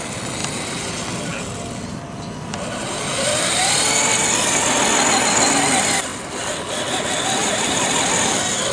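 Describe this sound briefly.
Electric motor and gear whine of an RC scale crawler truck, rising and falling in pitch in uneven surges with the throttle.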